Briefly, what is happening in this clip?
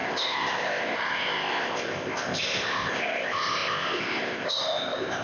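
Gymnasium crowd chatter with short high squeaks of sneakers on the hardwood court and a basketball bouncing.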